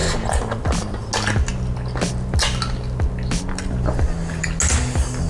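Close-miked chewing and wet mouth sounds of someone eating grilled cockles, with irregular sharp clicks and smacks.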